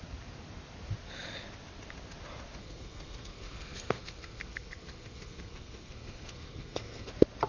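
Pekingese dog scuffling right against the phone's microphone, sniffing and scratching. There is a quick run of fine clicks from about four seconds in and a few sharp knocks near the end.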